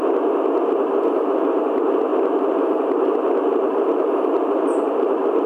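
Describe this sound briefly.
LGB V220 model diesel locomotive's sound module playing a steady diesel-engine idle through its small speaker while the locomotive stands still.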